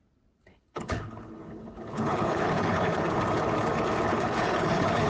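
BERNINA B 770 Quilter's Edition sewing machine stitching a seam. After a click about half a second in, it runs slowly at first, then at a steady full speed from about two seconds in until the end.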